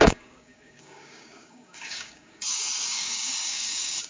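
Airbrush spraying: a short puff of hiss about two seconds in, then a steady hiss of air and paint for about a second and a half near the end.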